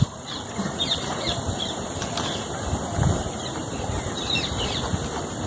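A brief low thump at the start, then soft rustling with a few faint, short, high chirps.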